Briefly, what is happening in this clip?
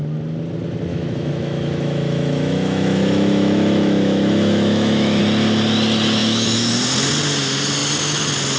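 Light super stock pulling tractor's turbocharged diesel engine under full power on a pull.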